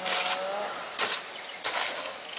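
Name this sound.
hoe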